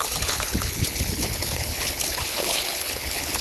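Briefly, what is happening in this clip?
Thin sheets of shore ice crackling and clinking as small waves move under them, with water trickling: a dense, steady fizz of tiny clicks.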